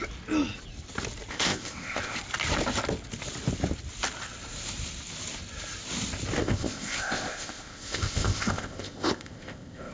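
Cardboard boxes and plastic packaging being handled and unpacked: rustling and crinkling with a string of sharp knocks and taps.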